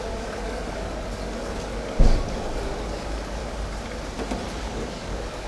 from/behind window, Mladinska, Maribor, Slovenia - light rain, pouring sounds of radio and nearby gym
25 April 2014, ~21:00